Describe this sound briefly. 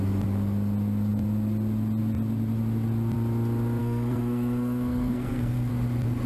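1.6-litre Mazda Miata four-cylinder engine at racing speed on track, heard from inside the car. The engine note climbs slowly through long pulls.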